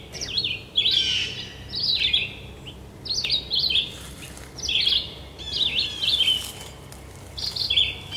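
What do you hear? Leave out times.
Red-eyed vireo singing.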